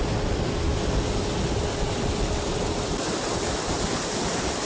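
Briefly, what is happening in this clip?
Wind buffeting the microphone and water rushing past the hull of a motorboat under way at speed, with a faint steady engine hum underneath.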